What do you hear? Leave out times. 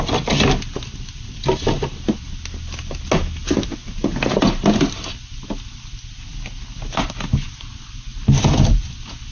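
Handling noise from a 1U rack server being lifted and turned over in its foam packing: scattered scrapes, rustles and small knocks of the metal chassis against foam and cardboard.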